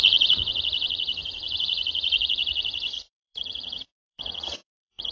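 A pull-pin personal safety alarm shrieks with a fast, high-pitched warble, going off suddenly as its pin comes out. After about three seconds it sounds only in short bursts, cut off by stretches of dead silence.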